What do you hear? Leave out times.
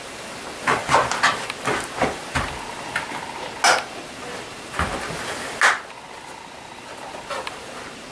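Scattered wooden knocks, clicks and scrapes from working at a plywood steam box.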